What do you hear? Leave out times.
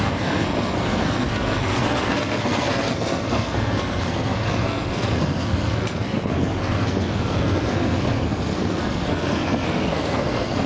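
Union Pacific intermodal freight train's double-stack cars rolling past close by: a steady rumble with a dense run of wheel clicks over the rail.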